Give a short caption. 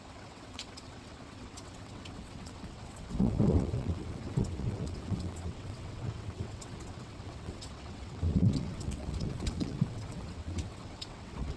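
Steady rain falling.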